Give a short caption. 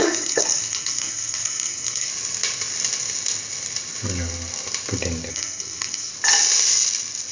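Ginger, garlic and cashew pieces sizzling in hot oil in a stainless steel pan, with many light clicks and taps.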